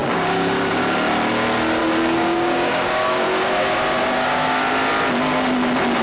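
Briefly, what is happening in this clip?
Late model race car's V8 engine heard from inside the cockpit, running hard at racing speed. The pitch climbs along each straightaway and drops back as the driver lifts for each turn, a cycle repeating several times.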